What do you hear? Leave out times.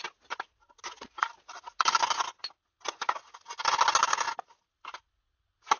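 Hammer blows on the dented sheet-steel top section of a 1948 GMC pickup tailgate: hammer-and-dolly straightening, heard as quick runs of ringing metallic strikes in bursts.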